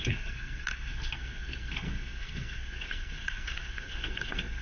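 A few scattered sharp clicks and light taps, the clearest just after the start, just under a second in and about three and a half seconds in, over a faint steady high-pitched hum.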